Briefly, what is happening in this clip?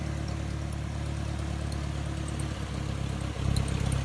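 Cessna 172's piston engine and propeller running at taxi power.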